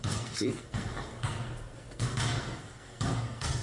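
About six dull knocks at uneven intervals over a few seconds, with a man saying "See?" near the start.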